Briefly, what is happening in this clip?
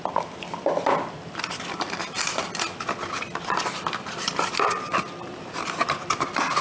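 A car charger and its small cardboard box being handled: a string of light, irregular clicks, taps and scrapes as the box is opened and the metal-bodied charger is lifted out and turned over in the hands.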